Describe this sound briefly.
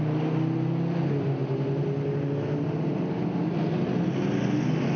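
Sports car and motorcycle engines accelerating past one after another. The engine notes keep rising and dropping as they change gear.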